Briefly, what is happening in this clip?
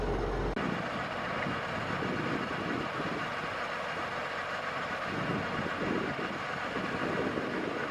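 Kubota DC-95 combine harvester running steadily while harvesting rice, its diesel engine and machinery making a dense, continuous noise.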